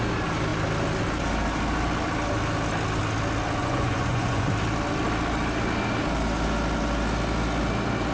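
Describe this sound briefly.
Hitachi excavator's diesel engine running steadily while it digs and loads soil.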